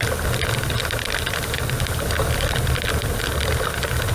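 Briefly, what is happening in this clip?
Raindrops tapping on the camera's housing.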